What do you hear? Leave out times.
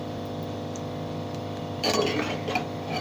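A metal utensil clinking and scraping against a cooking pan.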